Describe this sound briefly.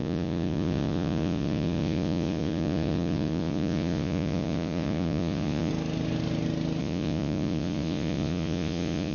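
Bolens riding lawn tractor with a 13.5 hp Briggs & Stratton engine, running steadily while it drives and mows.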